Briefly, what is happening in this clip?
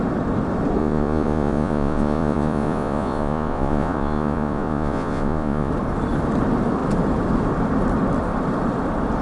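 Steady rumble of wind and road noise from riding a bicycle alongside city car traffic, with no distinct events.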